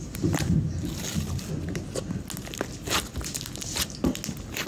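Glitter slime being squeezed and poked by hand, giving off irregular sharp clicks and pops.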